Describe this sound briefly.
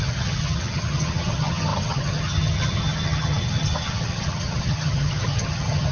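Steady outdoor ambience of a rain-soaked forest: water dripping through the leaves over a steady low rumble.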